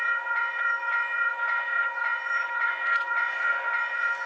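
Railway level-crossing bell ringing steadily, about two strokes a second, as a CPKC train passes. A few sharp clicks come from the train about three seconds in.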